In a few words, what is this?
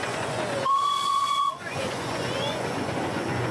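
train whistle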